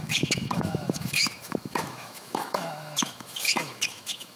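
Tennis rally on a hard court: a string of sharp ball hits, racket strings and bounces, one every second or so, the loudest about two seconds in.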